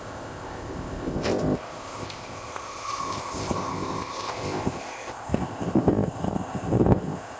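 Wind buffeting a camera microphone in irregular low gusts, loudest in the last few seconds. A faint steady whine slowly drops in pitch through the middle.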